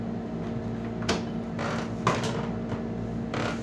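Hands working on the plastic back cover of an LED TV, giving a handful of short, sharp clicks and knocks, over a steady background hum.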